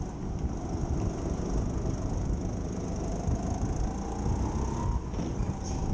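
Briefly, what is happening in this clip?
Indoor racing kart's motor running at speed.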